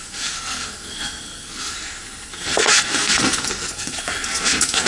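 Painted boards and paper in a stack being handled and leafed through: rustling, scraping and light knocks that begin about halfway through, after a quiet stretch of room hiss.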